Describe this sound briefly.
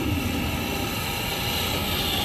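Electric RC truck (Traxxas Ultimate RC Hauler) driving as it approaches: a low rumble of tyres over the ground under a faint steady whine of motor and gears.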